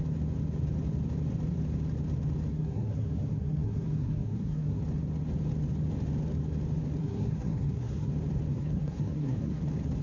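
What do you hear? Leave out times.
Engine and road noise inside a moving car's cabin, a steady low drone.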